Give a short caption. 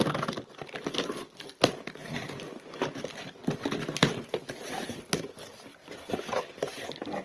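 Packing tape on a cardboard box being slit and torn open with a small flathead screwdriver: steady scraping and crinkling of tape and cardboard, broken by frequent sharp clicks and knocks.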